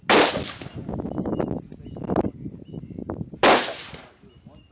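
Two loud rifle shots, one about half a second in and one about three and a half seconds in, each with a short fading echo, and a fainter shot between them.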